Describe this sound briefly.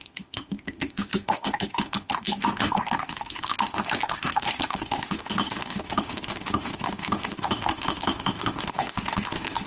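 Eggs being cracked into a glass bowl.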